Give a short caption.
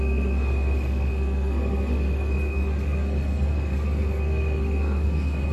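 Steady machine drone: a heavy low hum with several constant tones over it, including a thin high whine.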